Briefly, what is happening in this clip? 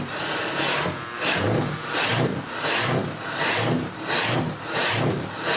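Big truck engine revving through open exhaust pipes.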